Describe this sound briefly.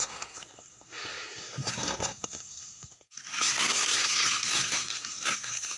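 Footsteps crunching through dry leaf litter and twigs and brushing past undergrowth, in two stretches of loud crackling rustle with a quieter lull between them.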